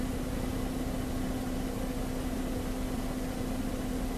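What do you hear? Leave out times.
Steady room tone: an even hiss with a constant low hum, with no distinct handling clicks or knocks.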